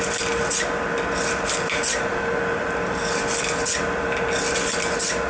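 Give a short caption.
Metal cleaning rod scraping back and forth through a Glock 43's 9mm barrel wrapped in a cloth: repeated short rubbing strokes, irregularly spaced, over a steady hum.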